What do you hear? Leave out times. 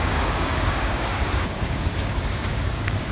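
Steady city street noise: a constant traffic hum and low rumble.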